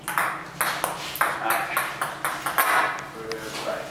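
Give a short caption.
Table tennis rally.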